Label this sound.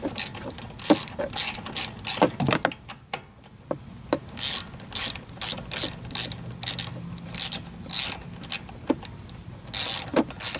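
ratchet wrench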